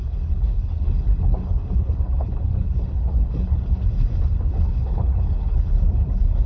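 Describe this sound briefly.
Inside a vehicle's cabin on a dirt and gravel road: a steady low rumble of engine and tyres, with a few sharp clicks scattered through it.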